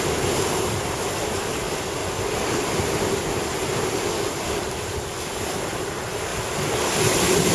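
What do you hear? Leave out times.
Sea surf washing and breaking against a rocky reef, with wind buffeting the microphone; the noise swells louder a few times as waves come in.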